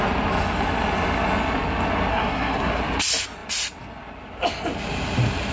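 Lit oxy-acetylene cutting torch burning with a steady rushing hiss while the flame is adjusted. About three seconds in come two short loud bursts, and after them the sound is quieter.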